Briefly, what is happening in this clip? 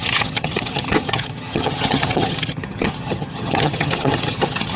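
Blocks of gym chalk crushed and crumbled between bare hands, a dense run of sharp crunches and crackles as the chunks break apart.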